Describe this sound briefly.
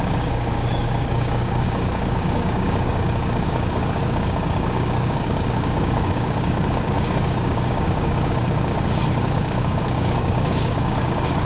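Detroit Diesel Series 60 engine of a 2001 MCI D4000 coach, heard from on board the bus, running steadily at an even level.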